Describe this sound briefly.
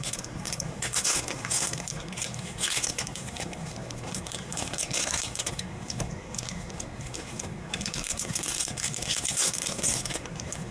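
Foil wrappers of 2021 Bowman baseball card packs being torn open and crinkled, in irregular bursts of crackling, with cards handled between them.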